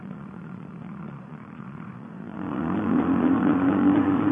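CCM Spitfire's single-cylinder engine running at road speed, with wind and road noise. About two and a half seconds in it gets clearly louder and a little higher in pitch as the bike rides into a road tunnel.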